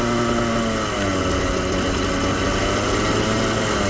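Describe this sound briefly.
Go-kart engine heard from on board during a race, its pitch rising and falling again and again as the kart accelerates and lifts off for corners.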